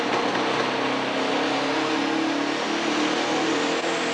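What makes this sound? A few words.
tractor engine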